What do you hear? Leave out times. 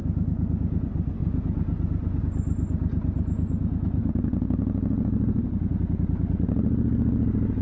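Triumph Scrambler 1200 XC's 1200 cc parallel-twin engine running at low speed while filtering through stopped traffic.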